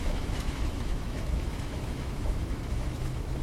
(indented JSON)
{
  "title": "berlin, friedelstraße: vor kulturverein kinski - the city, the country & me: in front of kinski club",
  "date": "2012-01-04 01:57:00",
  "description": "ivy leaves fluttering in the wind\nthe city, the country & me: january 4, 2012",
  "latitude": "52.49",
  "longitude": "13.43",
  "altitude": "46",
  "timezone": "Europe/Berlin"
}